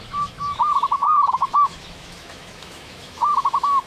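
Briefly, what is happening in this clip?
Zebra dove (local perkutut) cooing in more than a dozen short phrases, each a rapid run of trilled, rolling coo notes, with brief pauses between phrases.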